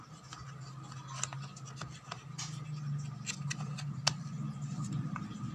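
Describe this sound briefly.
Fingers handling and rubbing the plastic base of an electric kettle.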